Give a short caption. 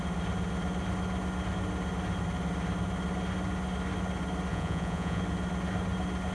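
Vestel CMI 9710 front-loading washing machine spinning at its full 800 rpm: a steady motor hum with a fast, even low throb from the turning drum.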